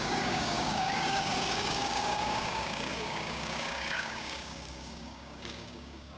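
Go-kart engines running on the track, a steady motor note that swells to its loudest about one and a half seconds in and then fades away as the karts move off, with a couple of light clicks near the end.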